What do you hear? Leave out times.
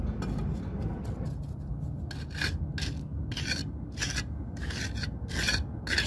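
A steel trowel scraping and spreading wet concrete around a PVC pipe in a concrete floor.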